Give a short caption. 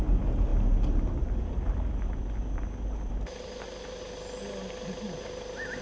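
Cab noise of a Toyota pickup driving on a paved road: a steady low rumble of engine and tyres.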